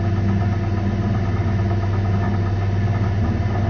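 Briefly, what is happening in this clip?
Vehicle engine idling steadily.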